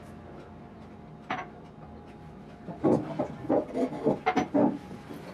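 A jacket being pulled on: a single tap, then a quick run of short rubbing and rustling sounds lasting about two seconds.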